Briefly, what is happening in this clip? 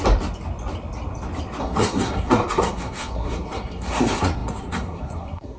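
A person moving about a room.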